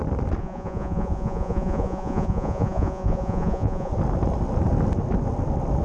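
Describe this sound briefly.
Wind rushing over the microphone of a handlebar-mounted camera on a moving road bike: a loud, steady noise with tyre noise from the asphalt underneath.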